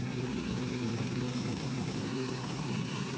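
A school bus and several pickup trucks running their engines hard against each other under full load, a loud steady drone of straining engines with no let-up.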